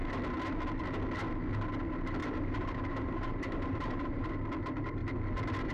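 Lada demolition-derby car's four-cylinder engine running hard, heard from inside the stripped cabin. The sound is overloaded at full level, with many short knocks and rattles from the body as the car drives.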